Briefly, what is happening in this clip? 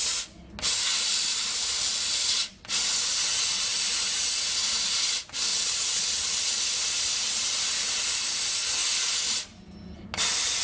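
Air-assist jet of a CO2 laser cutter hissing steadily at the cutting head while it cuts 4 mm wood.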